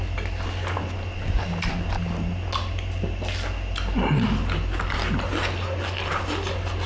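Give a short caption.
Two people eating curry and rice with their hands: chewing, biting and small clicking mouth noises as fingers work the rice, over a steady low hum.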